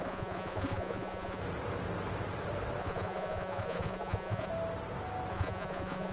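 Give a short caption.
Sunbird nestlings begging inside a hanging nest while the adult is at the entrance: a rapid run of high, thin chirps in short bursts, starting just after she lands.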